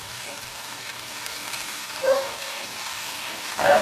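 Water spraying from a PVC spray bar and running steadily down a small homemade gold sluice box while the concentrates are hand-rinsed to get the heavies off.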